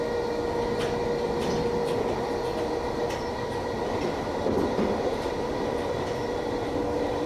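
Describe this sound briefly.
London Underground 1972 Stock train running between stations, heard inside the carriage.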